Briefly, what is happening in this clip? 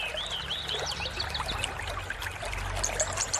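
Many short, high chirps and rapid trills from several small songbirds, one after another, over a steady trickle of running water. It is a small-bird tutor recording (masteran) used to get caged white-rumped shamas singing.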